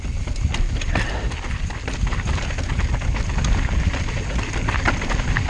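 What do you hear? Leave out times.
Mountain bike descending a rocky dirt trail: wind buffets the microphone with a steady low rumble while the tyres run over gravel, and the bike knocks and rattles sharply each time it hits a rock, at an irregular pace.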